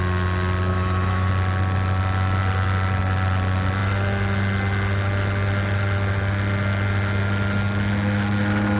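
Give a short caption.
RC FPV airplane's motor and propeller running at steady cruise, a constant drone with airflow noise, heard from the onboard camera.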